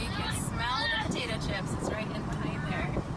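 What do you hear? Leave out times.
Inside a moving car's cabin: the steady rumble of the engine and tyres on the road, with voices talking now and then.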